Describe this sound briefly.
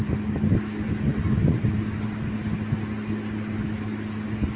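Electric fan running with a steady low hum, its air rumbling irregularly on the microphone.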